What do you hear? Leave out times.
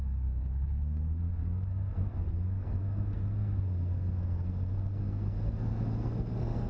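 Car engine heard from the bonnet, revving up and dropping back several times as the car accelerates along a snow-covered track, over steady tyre and wind noise.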